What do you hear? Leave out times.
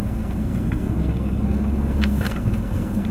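Car engine and road rumble heard from inside the cabin while driving, the engine note rising and falling with speed.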